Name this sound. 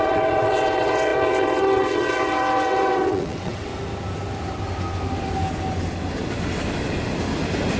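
freight train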